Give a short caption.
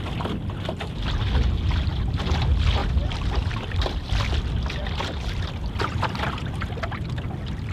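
Water slapping and splashing against the hull of a cedar-strip canoe under sail through choppy water, with a steady rumble of wind on the microphone.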